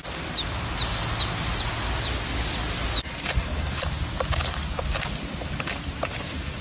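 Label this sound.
knife cutting pumpkin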